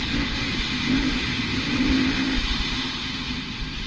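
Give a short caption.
Motocross bike engine ridden hard, its pitch climbing under throttle and dropping off again and again with the gear changes and corners.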